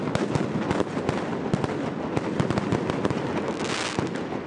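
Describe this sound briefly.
Mascletà firecracker barrage.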